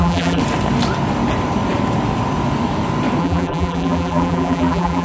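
Steady low background rumble with a faint thin hum running through it, and a couple of soft, faint rustles about half a second and half a second in.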